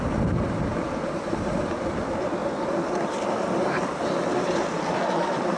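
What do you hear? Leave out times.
Wooden toboggan's runners hissing and scraping over groomed snow while sliding downhill.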